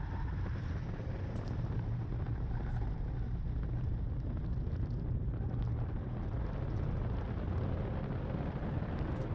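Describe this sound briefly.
Inside the cabin of a Honda Accord with the 2.0-litre turbo engine on a fast lap of a wet track: a steady deep rumble of road and tyre noise, with the engine note faintly rising and falling as the car accelerates and slows through the corners.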